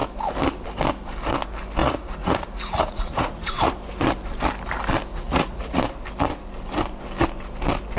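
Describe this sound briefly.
Close-miked eating sounds: chewing with sharp crunching clicks.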